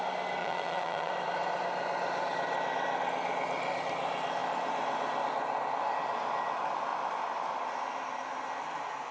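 Radio-controlled MAN truck with a multi-axle flatbed trailer driving, its sound module giving a steady truck-engine drone with a faint high whine, fading away near the end.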